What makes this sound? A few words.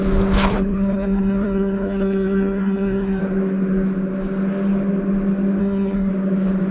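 snowshoe footsteps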